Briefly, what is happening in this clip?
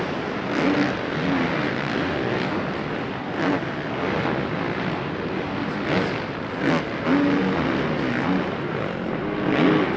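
Supercross dirt bikes racing around the track, their engines revving up and down in overlapping waves.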